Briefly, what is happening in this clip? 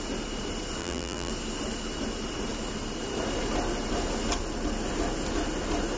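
A locomotive-hauled train rolling slowly past at close range: a T478.1 diesel locomotive's engine running as it goes by.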